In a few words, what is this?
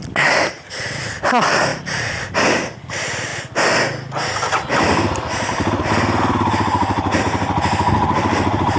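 motorcycle engine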